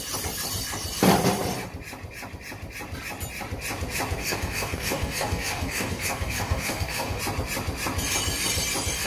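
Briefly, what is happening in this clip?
Belt-driven mechanical power hammer running, its ram striking a red-hot piece of steel bearing race on the anvil in a rapid, regular clatter of blows.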